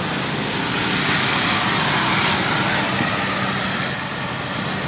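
Steady outdoor background noise: a low hum under a hiss that swells slightly about halfway through.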